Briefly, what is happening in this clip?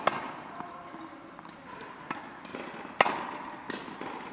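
Tennis balls struck with rackets and bouncing on an indoor court.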